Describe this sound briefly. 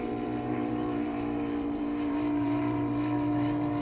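ASP FS400AR five-cylinder four-stroke glow radial engine of a large RC Mitsubishi A6M Zero model running steadily in flight, holding a nearly constant pitch.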